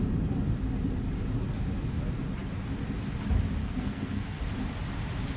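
Heavy monsoon rain pouring steadily, over a low continuous rumble, with a single thump about three seconds in.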